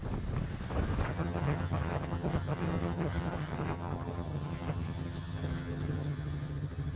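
Wind buffeting the microphone over a Yamaha R15 V3's single-cylinder engine as the motorcycle slows down. The wind rush eases about four and a half seconds in, leaving the engine's steady low pulsing.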